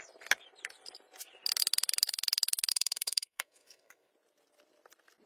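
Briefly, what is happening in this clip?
Metal clinks and knocks of tractor transmission parts, bearings and shafts, being handled and fitted into a cast gear housing.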